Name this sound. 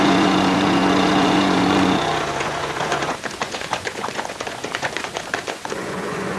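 motorcycle engine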